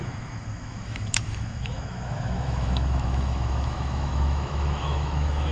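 A truck passing on a road: a low engine and tyre rumble that swells about halfway through. A single sharp click sounds about one and a half seconds in.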